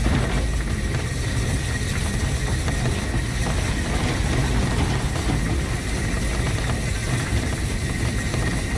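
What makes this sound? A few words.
steam locomotive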